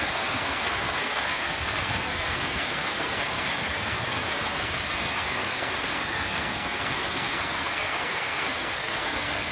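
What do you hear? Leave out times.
Water-wall fountain: sheets of water falling down a stone-faced wall and splashing into a shallow basin, a steady rush.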